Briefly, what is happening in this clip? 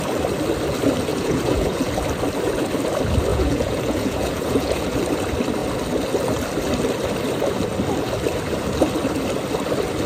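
Steady rush of running water.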